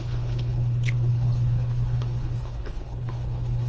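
A person chewing a Warheads Hot Heads candy: faint, scattered wet mouth clicks over a steady low hum.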